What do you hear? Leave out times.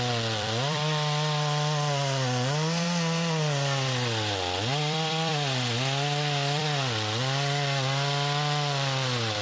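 Oleo-Mac GSH 510 two-stroke chainsaw running at full throttle while cutting through a large log.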